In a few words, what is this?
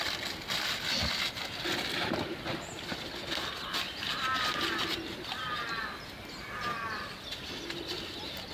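rustling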